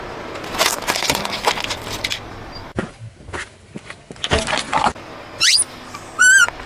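Small objects crunching and cracking under a slowly rolling car tyre, in three short bursts. Near the end come two high squeaks, one rising quickly and one in short stepped chirps.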